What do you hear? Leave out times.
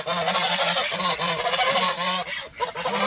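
A flock of domestic geese honking continuously, mixed with chickens, as the poultry crowd in for feed.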